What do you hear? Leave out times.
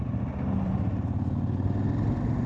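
KTM 890 Adventure R's parallel-twin engine running steadily as the motorcycle rides along a gravel road.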